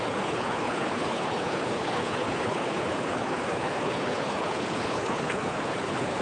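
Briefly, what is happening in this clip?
Waterfall and its rocky stream rushing steadily.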